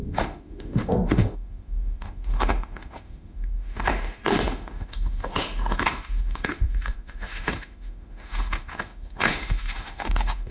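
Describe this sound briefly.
Slime and modelling clay being handled: thin plastic molds clicking and crackling as the clay is pressed out of them, and slime being stretched and squished.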